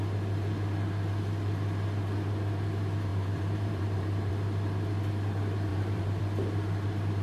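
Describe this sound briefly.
Steady low hum over a faint even hiss, unchanging throughout: room tone with a constant electrical or machine hum.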